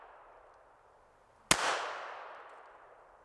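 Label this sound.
pistol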